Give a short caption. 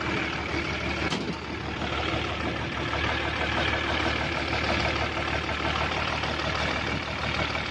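Combine harvester's six-cylinder turbocharged Mercedes diesel engine running steadily at close range, with two brief breaks in the sound.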